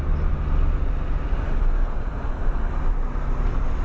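Engine and road noise heard inside the cabin of a 2003 Ford Fiesta Supercharged on the move: a steady low drone with tyre hiss over it.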